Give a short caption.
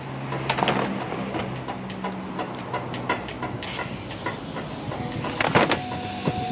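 Hand tools working on a car's front suspension: light, scattered metal ticks and clicks.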